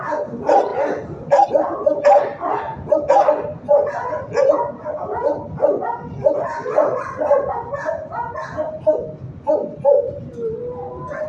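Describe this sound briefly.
Dogs barking in a shelter kennel block, the barks coming fast and overlapping.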